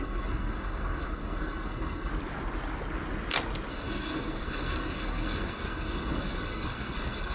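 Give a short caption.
Seaside ambience: a steady low hum over an even wash of water and wind noise.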